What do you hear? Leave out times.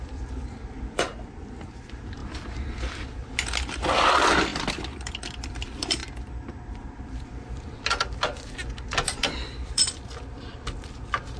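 Scattered metallic clicks and clinks of hand tools and screws while an oil burner's igniter is unscrewed and lifted off.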